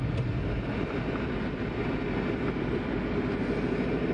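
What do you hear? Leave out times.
Steady engine and road noise heard from inside a moving car.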